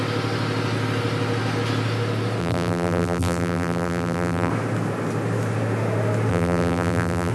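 Steady low drone of the tugboat's diesel engines running, heard inside the crew quarters.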